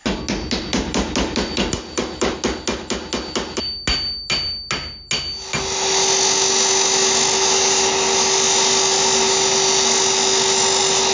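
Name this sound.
etching pad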